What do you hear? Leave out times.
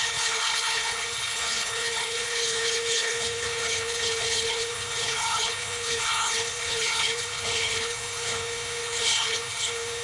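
Dremel rotary tool driving a burr through a flex shaft, grinding into wood with a steady high motor whine whose pitch wavers and dips as the burr bites.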